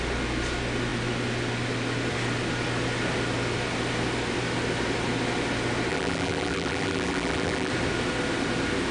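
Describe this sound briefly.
Steady whir of cooling fans and air handling in a running FM transmitter room, with a constant low electrical hum underneath and a faint thin high whine.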